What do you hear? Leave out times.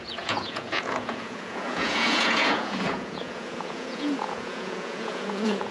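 Honeybees buzzing as they fly close around a swarm box, a steady hum throughout.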